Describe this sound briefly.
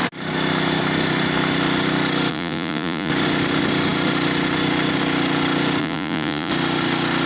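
Engine of the vehicle carrying the camera, running steadily while it drives along the road, with road and wind hiss.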